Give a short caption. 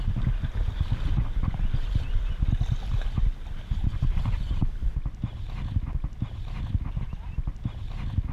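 Close-up handling noise of an ultralight spinning reel being cranked while fighting a hooked fish: a dense, irregular run of clicks and knocks over a low rumble.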